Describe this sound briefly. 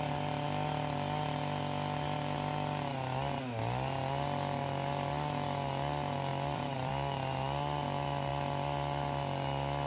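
Stihl 660 two-stroke chainsaw cutting into a paulownia stump at a steady high engine speed.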